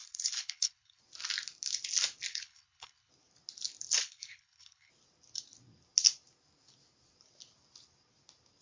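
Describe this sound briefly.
Foil lollipop wrapper crinkling and tearing in short, irregular bursts close up as it is pulled and bitten off the candy, with some crunching.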